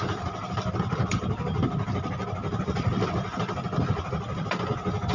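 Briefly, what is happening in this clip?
Outrigger fishing boat's engine running steadily.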